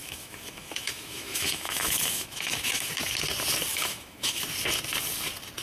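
Paper pages of a handmade junk journal being turned and handled: rustling and crinkling with a run of sharp flicks, busiest in the middle, with a short lull about four seconds in.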